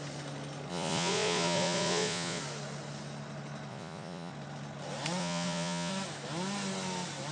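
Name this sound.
chainsaw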